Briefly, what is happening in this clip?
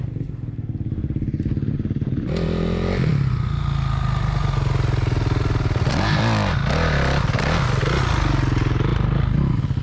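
Kawasaki KX450 single-cylinder four-stroke dirt bike engine running under throttle while riding, with wind noise on the helmet microphone.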